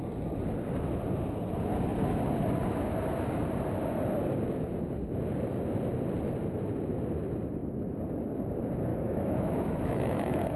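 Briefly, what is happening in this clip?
Wind rushing over a foot-mounted GoPro Hero2 in its housing during paragliding flight.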